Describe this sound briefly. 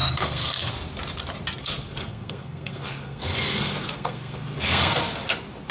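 Scattered clicks, clinks and knocks of metal and plastic parts being handled while a small petrol water-pump engine's carburetor linkage and plastic air-filter housing are refitted by hand.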